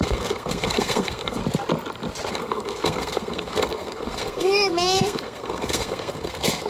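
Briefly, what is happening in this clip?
Bare feet and bodies landing on a trampoline mat.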